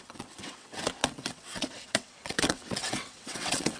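A tight cardboard sleeve being worked off a product box by hand: irregular scuffs, taps and sharp clicks of cardboard rubbing and flexing.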